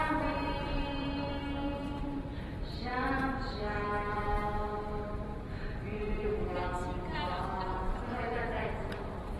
Nonviolence, Occupation traffic arteries, Protest against nuclear power, The police are ready to expel the people assembled and Students, Thousands of police surrounded the people, Students sang songs, Waiting for a moment before being expelled
Sony PCM D50+ Soundman OKM II
Section, Zhōngxiào West Rd, 41號米迪卡數位有限公司